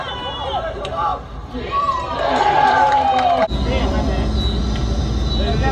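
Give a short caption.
People's voices calling and shouting.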